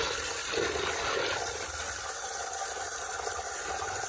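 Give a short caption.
Water splashing and running irregularly during washing.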